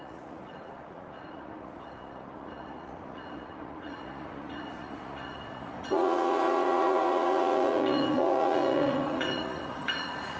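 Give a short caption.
Diesel freight locomotive approaching, sounding its air horn in several notes at once.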